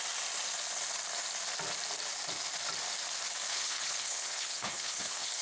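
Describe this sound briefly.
Pork loin searing in hot oil in a frying pan over high heat: a steady sizzle, with a few sharp clicks as it is turned with wooden spatulas.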